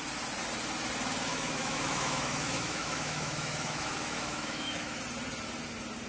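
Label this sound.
vehicle engine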